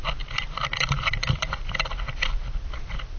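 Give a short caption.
Horse walking on a rocky dirt trail, hooves clicking and scraping on stones at an uneven pace over a steady low rumble.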